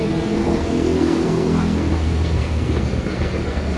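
Intercity bus's diesel engine running close by, a steady deep rumble.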